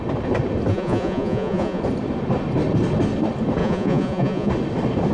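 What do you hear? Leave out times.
Express train's coaches rolling along the track, heard from the open coach door.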